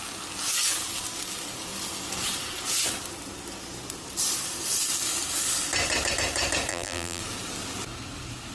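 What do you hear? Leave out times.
Chopped leeks, carrot and potato sizzling in olive oil in a stainless steel pot, with a silicone spatula scraping through them as they are stirred.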